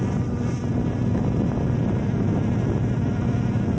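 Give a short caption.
DJI Phantom quadcopter's motors and propellers buzzing steadily in flight, heard up close from a camera mounted on the drone itself. It is a strong, even hum with many overtones.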